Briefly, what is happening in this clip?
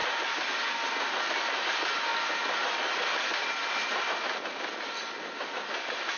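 Freight train cars rolling past at steady speed, the wheels clicking and clattering on the rails.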